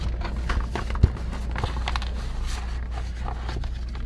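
Paper and card inclusions from a CD album package handled by hand: light rustling with scattered small taps and clicks.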